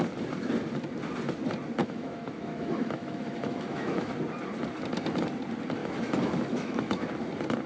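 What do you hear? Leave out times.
Cabin sound of a JR 115 series electric train running: a steady hum of the running gear with the clicks of the wheels over rail joints.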